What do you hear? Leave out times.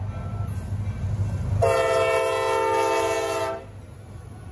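CSX freight train led by an SD70MAC diesel locomotive passing close.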